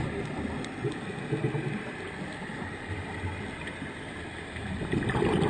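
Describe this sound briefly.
Scuba regulator breathing heard underwater.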